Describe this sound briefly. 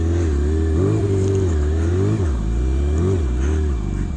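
Sport bike engine revving up and down in quick, repeated throttle blips while the bike is held up on its back wheel in a wheelie.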